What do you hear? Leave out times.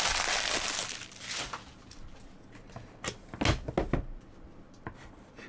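Foil trading-card pack wrappers crinkling and being torn open by hand, in irregular bursts of rustling.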